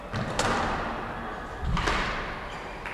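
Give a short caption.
Squash rally.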